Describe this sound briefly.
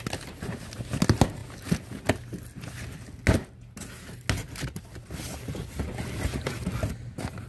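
Cardboard shipping box being torn open by hand, its flaps scraping and folding back, with rustling and scattered short knocks.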